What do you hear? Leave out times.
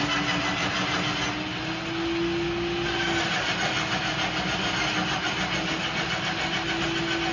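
A faint, steady engine hum with a rapid fine rattle.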